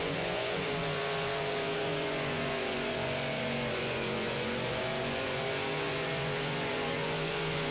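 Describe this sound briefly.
Garden tractor engine running loud at high throttle under load as it pulls a weight-transfer sled, its pitch wavering and sagging.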